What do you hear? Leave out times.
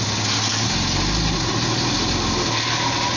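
Loaded dump truck's diesel engine running.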